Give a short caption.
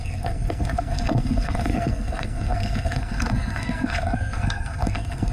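Metal spoon stirring wet plantain batter in a glass mixing bowl, clinking and scraping against the glass in a run of irregular knocks, a few of them louder.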